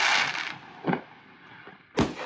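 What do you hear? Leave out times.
Fireworks bursting overhead.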